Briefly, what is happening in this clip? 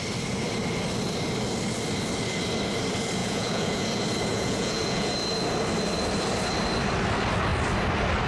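Hellenic Air Force F-4E Phantom's twin J79 turbojets.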